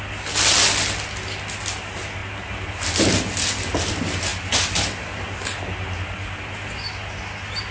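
Rustling and crinkling of a new handbag's packaging, its plastic wrapper and paper stuffing, being handled and pulled out. It comes in a few short bursts, the loudest about half a second in, over a low steady hum.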